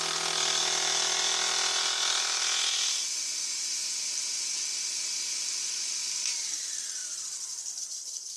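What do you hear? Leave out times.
Benchtop milling machine running a dovetail cutter through a cast iron cross slide, a steady whine and rattling cut.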